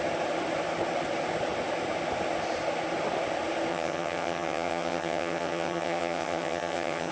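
A 2004–2005 Lasco Galaxy 4733 box fan running steadily: an even rush of air from the spinning blades with a low, steady motor hum.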